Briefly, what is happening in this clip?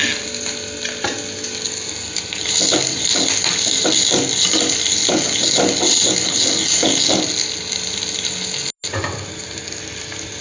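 Onion, green chilli and tomato sizzling in hot oil inside a small clay kulhad over a gas burner.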